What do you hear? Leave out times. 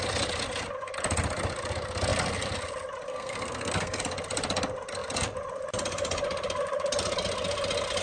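Wood lathe running with a steady hum while a hand-held gouge cuts into a large spinning wooden blank, giving a rough, continuous cutting noise as chips are torn off.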